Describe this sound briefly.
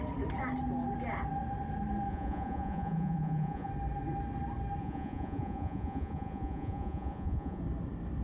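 Inside the cabin of a C651 metro train: a steady running rumble.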